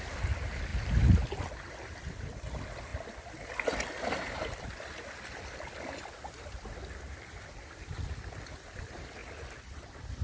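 Shallow seawater lapping and washing around rocks at the shoreline, with a stronger wash about three and a half seconds in. Wind buffets the microphone with low rumbles near the start and again near the end.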